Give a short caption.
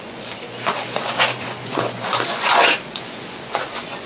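Hand tools being handled: irregular light clicks and taps of metal screwdrivers against the plastic of a Swivel Sweeper and its tool case.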